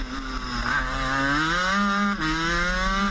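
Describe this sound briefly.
Rotax 256 twin-cylinder 250cc two-stroke superkart engine at racing speed, its pitch climbing in short ramps, dropping back and climbing again over and over as the kart accelerates out of corners and backs off into them. Heard from a helmet-mounted camera, with a steady low wind rumble beneath.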